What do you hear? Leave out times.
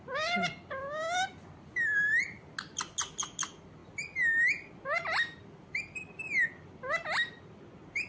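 A green parakeet calling over and over.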